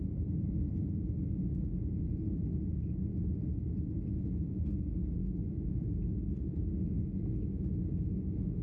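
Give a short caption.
Steady low rumble of an airliner's jet engines and rushing airflow heard from inside the passenger cabin in flight, unchanging throughout.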